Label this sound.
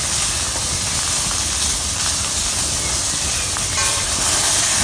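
frying pan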